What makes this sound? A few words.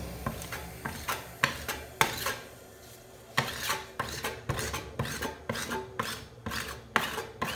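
spatula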